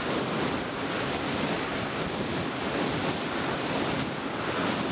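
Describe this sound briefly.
Steady rushing wind noise on the Sky Surfer's onboard FPV microphone in flight.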